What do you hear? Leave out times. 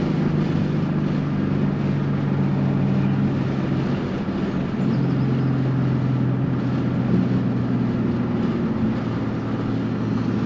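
Sports car engine accelerating hard.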